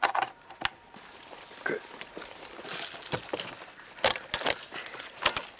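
Handling noise from setting up field playback gear, an iPod and a loudspeaker box: crinkly rustling broken by several sharp clicks and knocks.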